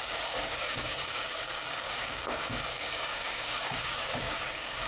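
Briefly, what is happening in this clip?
Onion-tomato masala frying and sizzling in oil in a nonstick pan, with scattered clicks and scrapes of a spatula and spoon stirring against the pan.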